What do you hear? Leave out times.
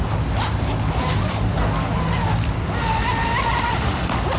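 Radio-controlled model boat running on a pond.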